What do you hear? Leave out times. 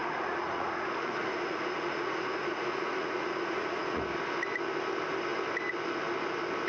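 Toyota Auris Hybrid Synergy Drive powertrain heard from inside the engine bay: a loud, steady rush of noise with several steady whining tones from the 60 kW electric motor and petrol engine.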